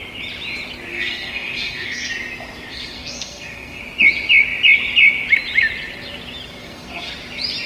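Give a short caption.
Small birds chirping and singing.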